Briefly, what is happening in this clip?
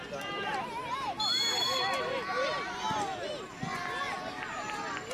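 Many overlapping voices of children and adults shouting and calling out.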